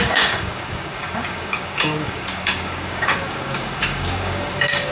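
Metal spoons clinking and tapping against bowls and ice cream tubs as several people scoop and eat ice cream, a string of irregular sharp clinks with a light ringing, the loudest two near the start.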